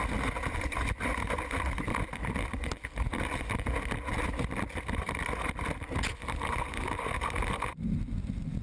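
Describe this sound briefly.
Kiteboard ride heard from an action camera mounted down by the board: rushing wind and water with the choppy slap and spray of the board across the water.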